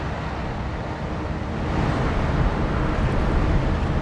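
Wind rumbling and hissing on the microphone over outdoor street ambience, a little louder about two seconds in.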